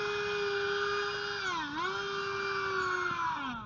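Electric motor of a radio-controlled model speedboat whining at a steady high pitch. It dips briefly about one and a half seconds in as the throttle is eased, climbs back, then winds down near the end.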